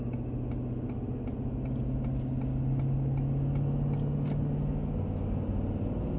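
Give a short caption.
Road vehicle driving at speed, heard from inside the cab: a steady engine and road-noise drone whose pitch shifts in steps and which grows gradually louder. A few light clicks sound over it.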